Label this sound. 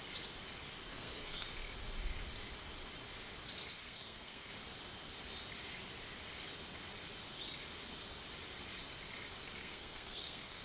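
bird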